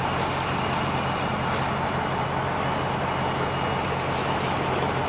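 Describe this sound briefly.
An engine running steadily with a low, even drone from heavy equipment.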